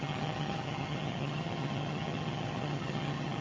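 Steady mechanical hum with a few faint constant tones, even in level throughout.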